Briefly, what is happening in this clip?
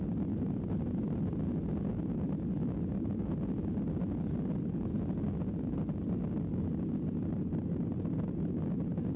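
Boeing 737-800 jet engines at takeoff power, heard inside the cabin as a loud, steady low rumble during the takeoff roll.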